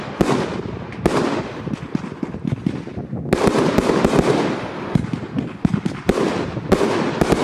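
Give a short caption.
Broekhoff 200-shot 30 mm (1.2-inch) assorted firework display box firing in rapid succession: a near-continuous stream of loud launch thumps and bursts, broken by a few short lulls.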